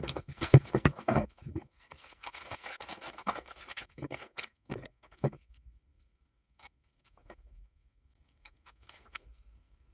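Scissors cutting printed paper, with paper rustling and being handled. The snipping and rustling are busy for about the first five seconds, then only a few scattered faint clicks follow.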